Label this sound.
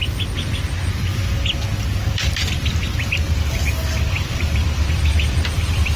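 duckling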